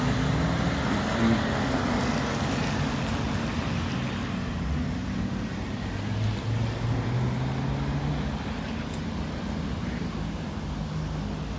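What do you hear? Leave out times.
Audi hatchback driving away along a wet road.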